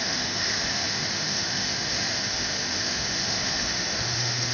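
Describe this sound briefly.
Aquarium pump running with a steady hum and hiss.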